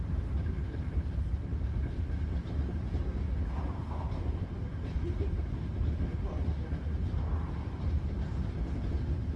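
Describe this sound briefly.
Hankyu Kobe Line train running, heard from inside the passenger car: a steady low rumble of wheels and running gear.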